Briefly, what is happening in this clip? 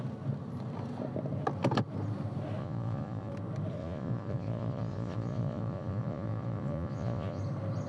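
Small Renault car's engine running steadily at low speed, heard from inside the cabin.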